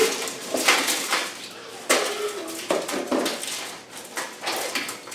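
Dried pine cones poured out of a wooden basket onto a foil-lined metal cookie sheet and spread by hand: a string of light, irregular clatters and foil crinkles.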